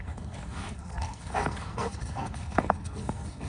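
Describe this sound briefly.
Dogs moving about in the snow: a few faint, scattered short sounds.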